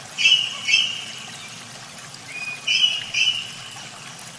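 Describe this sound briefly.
Muddy water trickling and splashing as a fishing net is worked through a shallow pool.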